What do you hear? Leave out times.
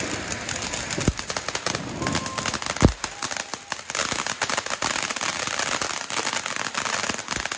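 Fireworks crackling densely and steadily, with a handful of louder, deeper bangs.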